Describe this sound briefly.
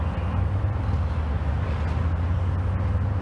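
Steady low rumble of road traffic.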